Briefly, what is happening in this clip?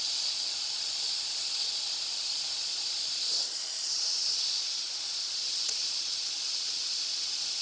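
Hot air rework station blowing a steady high hiss onto a circuit board to melt the solder under a small surface-mount converter chip and lift it off.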